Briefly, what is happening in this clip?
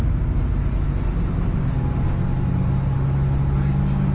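MAZ-103.486 city bus heard from inside: diesel engine and drivetrain running with steady road and tyre rumble while the bus is under way.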